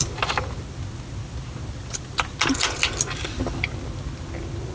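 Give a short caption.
Quick small clicks of a liquid eyeshadow applicator wand tapping and scraping against the neck of its tube.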